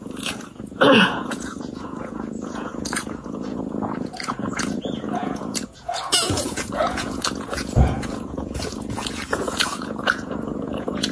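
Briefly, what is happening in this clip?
Close-up chewing and mouth smacking of a person eating rice and curry by hand, many small wet clicks over a low steady murmur.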